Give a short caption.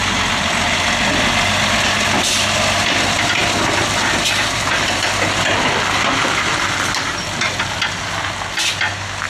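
Unimog truck's diesel engine running steadily as it hauls a trailer of logs.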